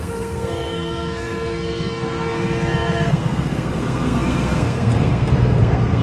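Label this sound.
diesel locomotive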